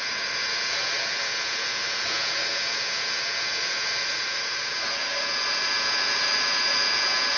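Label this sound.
steam locomotive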